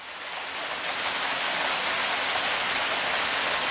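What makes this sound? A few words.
rain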